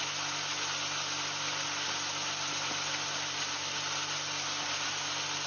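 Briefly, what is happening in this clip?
Cable clip and nail assembly machine running steadily, a dense continuous mechanical rattle and hiss with a steady hum underneath.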